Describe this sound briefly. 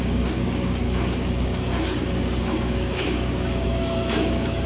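Automatic girth welder running a submerged-arc cap pass along a horizontal tank seam: a steady hum and hiss.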